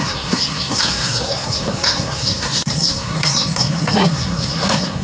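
Chickens calling: a run of short, high, falling peeps, a few a second, with a few sharp knocks among them.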